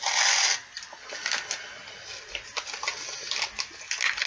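Crinkling and crackling of a plastic snack wrapper being handled while a crunchy snack is bitten and chewed. A short noisy burst comes about half a second in, then scattered small clicks and crackles, with the loudest cluster near the end.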